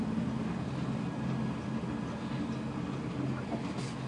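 Steady low machinery hum, with a single sharp click near the end.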